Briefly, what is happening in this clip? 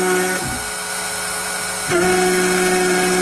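CNC router spindle turning a 1/8-inch end mill at 10,000 rpm, cutting aluminium plate: a steady high motor whine with the cutting noise on top.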